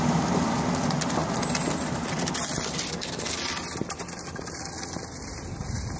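Cabin ambience of a Portland streetcar standing at a stop: a low steady hum with scattered light clicks and taps, and a short hiss a little before the middle. It grows slightly quieter toward the end.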